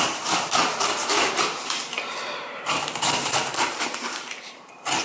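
Kitchen knife slicing the tough rind off a whole pineapple onto a wooden cutting board: a quick run of rough cutting strokes, broken by two short pauses.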